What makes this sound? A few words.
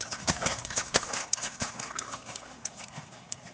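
horse hooves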